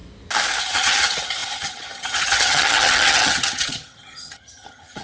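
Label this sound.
vegetable cutting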